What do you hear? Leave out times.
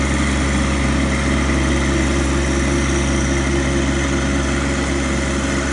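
John Deere sub-compact tractor's diesel engine running steadily at low speed as the tractor drives along.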